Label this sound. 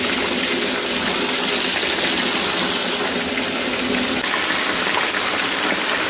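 frying oil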